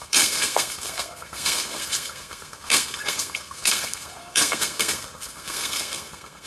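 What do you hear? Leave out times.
A machete chopping at a wooden stake: about twenty sharp, irregular chops and knocks, with dry leaves rustling between them.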